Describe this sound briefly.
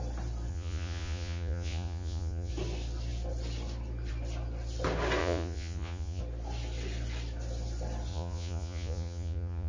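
Water running and splashing as a toilet bowl is washed and scrubbed, over a steady low hum.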